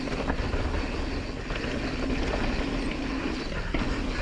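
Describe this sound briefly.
Mountain bike rolling down a dirt trail: steady rumble of the tyres over the ground with the bike rattling.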